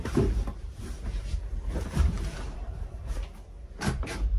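Rustling and light knocks, then two sharp clicks close together near the end, from the handle and latch of a hotel room door.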